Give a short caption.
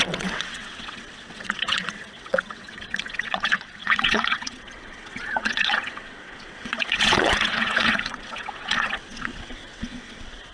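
Breaking surf and whitewater washing and splashing over a GoPro at the water's surface, in irregular bursts of splashing with calmer stretches of washing foam between.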